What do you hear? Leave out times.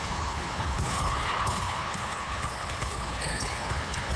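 Volleyballs being struck and bouncing on a hardwood gym floor: irregular slaps and thuds, over faint voices in a large, echoing gym.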